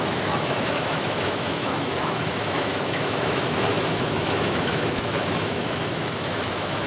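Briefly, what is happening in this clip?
Steady rain falling on the pavement and lawn at the onset of a thunderstorm.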